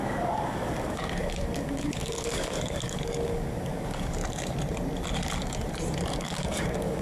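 Plastic film wrapper crinkling and rustling in short bursts as it is pulled off a katsu sandwich in a paper tray. Underneath is the steady low drone of the ferry's engines.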